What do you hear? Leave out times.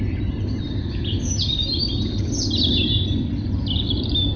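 Songbirds calling and singing in many short chirps and phrases, some overlapping, over a steady low background rumble.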